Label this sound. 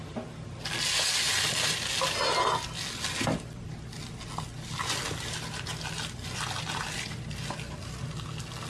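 plastic wrap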